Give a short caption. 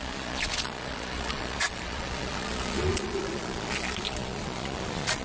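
Eggs cracked one after another onto batter in an egg-bread griddle: a dozen or so short, sharp shell taps at uneven intervals, over a steady low rumble.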